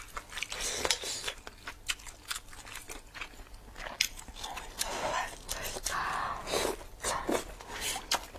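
Close-miked eating sounds: a person biting and chewing pieces of spicy hot-pot food, with many sharp wet mouth clicks and crunches, and a few louder, longer mouth sounds between about five and seven seconds in.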